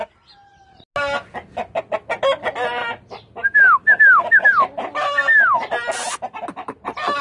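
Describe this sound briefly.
Indian-breed roosters and chickens calling.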